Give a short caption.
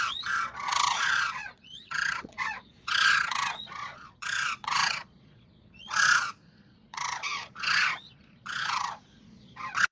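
Cranes (koonj) calling over and over in loud bursts of calls separated by short pauses. This is a crane call recording of the kind played as a lure in crane hunting.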